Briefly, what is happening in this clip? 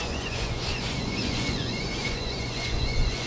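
Songbirds warbling over a steady low rumble of wind on the microphone.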